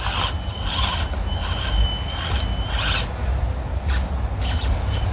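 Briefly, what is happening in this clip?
Axial SCX24 Deadbolt micro RC crawler's small electric motor and gears whining in short stop-start throttle bursts, with its tyres scrabbling over rock, over a steady low rumble.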